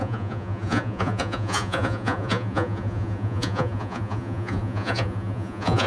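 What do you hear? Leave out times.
Steel open-end wrench clicking and clanking against the EGR pipe nut and nearby engine metal as it is taken off, flipped and refitted again and again to break the nut loose in a tight spot.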